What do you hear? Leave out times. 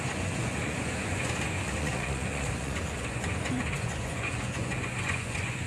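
Sugarcane truck's engine running with road noise, heard from inside the cab on the move.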